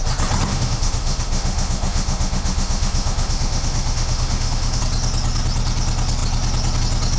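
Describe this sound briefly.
Old Volkswagen's air-cooled flat-four engine running steadily after its flooded side was dried out. One cylinder is not firing: the owner suspects something wrong inside that cylinder.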